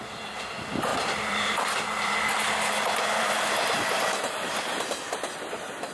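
Kanto Railway KiHa 0 series diesel railcar passing close by. Its wheels clack over the rail joints and a steady low hum runs under them. The sound swells to a peak about a second in and fades near the end as the train moves away.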